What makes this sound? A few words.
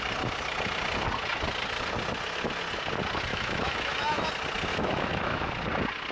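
backhoe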